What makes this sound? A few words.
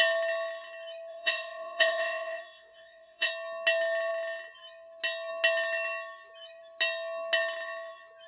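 bell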